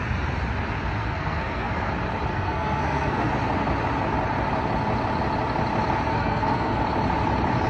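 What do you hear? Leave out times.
Fire engine's diesel engine running with a low rumble that grows louder as the station's bay door opens.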